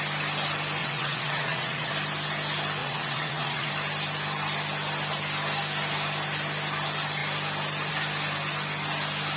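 Steady electrical hum with a constant hiss from running aquarium equipment (filters and air pump), unchanging throughout.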